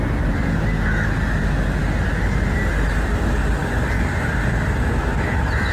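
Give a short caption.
Birds calling outdoors over a steady low rumble and hiss.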